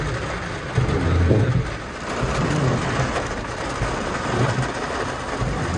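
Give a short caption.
Rain on a car's windscreen and roof, heard from inside the cabin, over the car's running engine.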